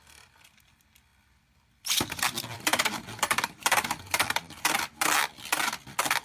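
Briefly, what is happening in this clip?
Beyblade spinning tops whirring and scraping on a plastic stadium floor.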